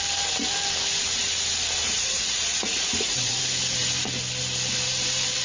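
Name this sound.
frying fish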